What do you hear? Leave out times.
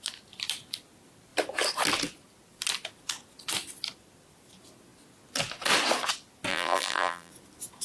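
Hard plastic toy kitchen pieces handled and knocked together. Scattered clicks, taps and short scraping, rustling noises come in irregular bursts with short pauses between them.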